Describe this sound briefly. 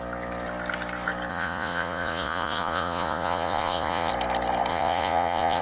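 Saeco GranBaristo espresso machine brewing.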